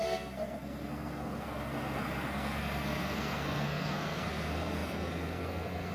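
A large motorhome's engine running as it drives off towing a Jeep, a steady low drone with road noise.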